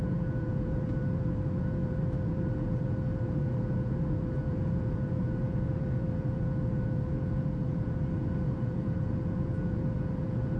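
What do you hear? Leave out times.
Steady cabin noise inside a Boeing 737 MAX 8 in flight: the CFM LEAP-1B engines and rushing air make a deep, even rumble, with a steady hum and a fainter, higher whine held on top.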